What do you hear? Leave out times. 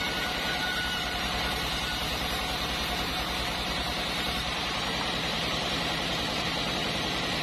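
Sawmill band saw machinery running steadily, a loud continuous engine-like drone.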